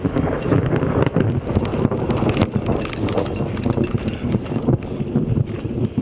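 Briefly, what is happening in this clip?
Mountain bike rattling and clattering over a rocky dirt trail at speed, tyres crunching on gravel, with wind buffeting the microphone.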